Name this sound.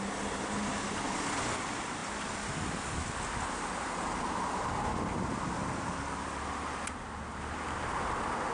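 jet engine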